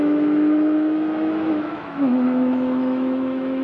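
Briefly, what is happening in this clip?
Porsche 997 GT3 flat-six engines at full throttle on track: one car accelerates hard through the gears.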